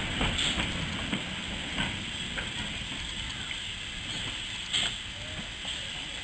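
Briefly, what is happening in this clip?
A heritage train's goods wagons rolling past on the rails with wheel clatter.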